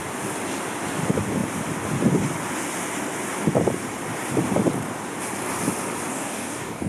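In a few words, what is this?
wind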